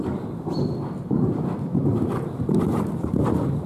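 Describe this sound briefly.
Hoofbeats of a horse cantering on the sand footing of an indoor arena.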